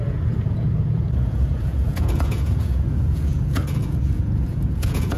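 A cleaver chopping through a roast chicken onto a thick wooden chopping block: five sharp chops, two close together, then one, then two more. A steady low rumble runs underneath.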